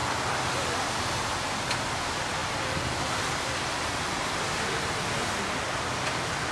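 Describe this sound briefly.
Steady rushing hiss of a water jet from a burst main, shooting up from the street as a tall geyser and spraying down across the road.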